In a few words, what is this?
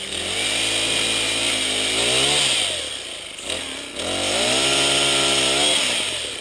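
pole saw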